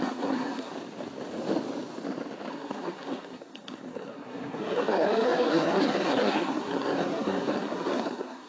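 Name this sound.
snowboard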